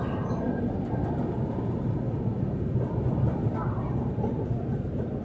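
Ashram Express passenger coaches running past on the track, a steady rumble of wheels on rail.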